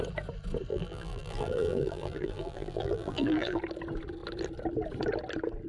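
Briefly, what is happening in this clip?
Water gurgling and sloshing, heard underwater, in irregular uneven surges.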